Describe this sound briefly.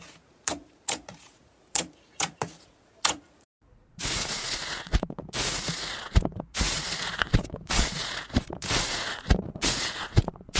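Slime being handled in three parts.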